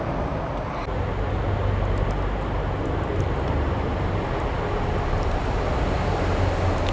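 Steady low rumbling background noise, a little louder from about half a second in, with a faint click near the end.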